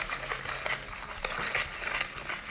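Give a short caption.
Hand whisk beating a creamy margarine, sugar and egg mixture in a bowl: a fast, continuous run of scrapes and clicks as the wires strike and drag along the bowl.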